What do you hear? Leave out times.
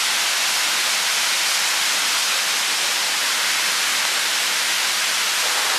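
Mountain stream running over rocks: a steady, even rush of water.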